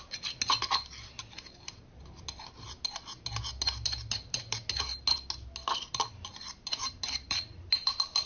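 A spoon clinking and scraping against a bowl in quick, irregular strokes, stirring a grated bottle-gourd mixture. The sharpest clinks come near the end.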